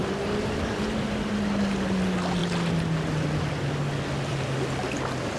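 Steady rush of a flowing creek, with a faint low hum that slowly drops in pitch and a few faint ticks.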